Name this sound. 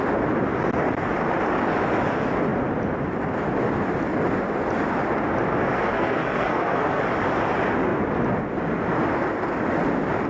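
wind noise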